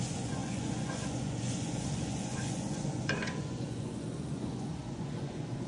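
Sliced onions sizzling in hot oil in a Finex cast iron skillet, a steady frying hiss. One sharp clink cuts in about three seconds in.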